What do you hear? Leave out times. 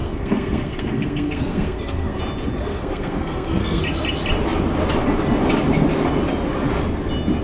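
Metro train running along an elevated line, heard from inside the car: a steady rumble with wheel clatter on the rails.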